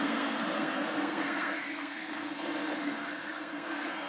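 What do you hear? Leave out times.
Oxy-acetylene cutting torch flame running with a steady, loud hiss.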